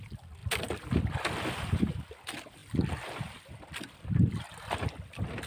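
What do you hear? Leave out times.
Irregular low thumps and watery rumbles from a small outrigger boat on the water, with wind on the microphone and a few sharp clicks of handling in the boat.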